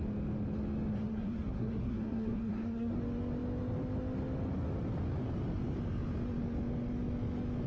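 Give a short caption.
Ducati Panigale V4S's V4 engine running in third gear as the bike accelerates along the highway.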